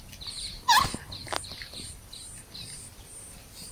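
A chorus of small outdoor animals: a high trill pulsing about twice a second and repeated short falling chirps. About a second in there is a sharp knock, and a fainter click follows half a second later.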